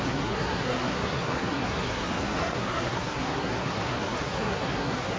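White water of a rocky stream below a waterfall, rushing steadily at close range.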